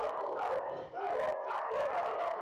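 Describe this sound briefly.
A dog barking loudly and repeatedly in quick runs, with short pauses between them.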